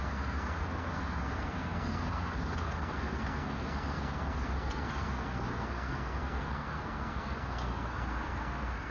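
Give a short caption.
Steady low outdoor rumble with a hiss over it, with a few faint clicks.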